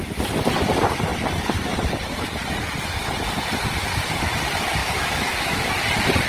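Small waves breaking and washing up on a sandy shore, under a steady low rumble of wind buffeting the microphone.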